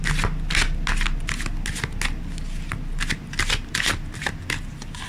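Tarot cards being shuffled and handled: a run of soft, irregular flicks and snaps of card on card.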